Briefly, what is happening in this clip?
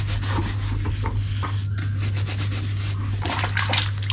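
A plastic bristle brush scrubbing the bumpy rind of large citron fruits in quick, repeated rasping strokes.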